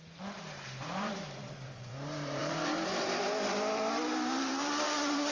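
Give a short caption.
Rally car engines at full throttle, each rising in pitch through the gears with sudden lifts off the throttle in between.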